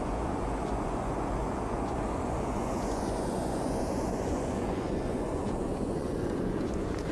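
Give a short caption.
Steady rumble of river water spilling over a low-head dam weir, an even roar with no breaks.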